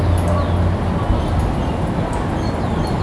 Bitan Rd., Xindian Dist., New Taipei City - Thunder sound
The other side came the sound of construction, Thunder sound, birds
Zoom H2n MS+ XY
New Taipei City, Taiwan, 28 July 2015, ~15:00